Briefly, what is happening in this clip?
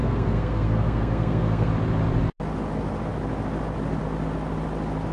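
A steady mechanical hum.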